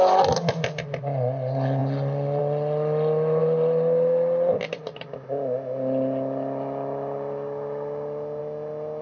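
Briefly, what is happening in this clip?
2022 Subaru WRX's turbocharged 2.4-litre flat-four accelerating hard through an aftermarket axle-back exhaust, its note climbing through the gears.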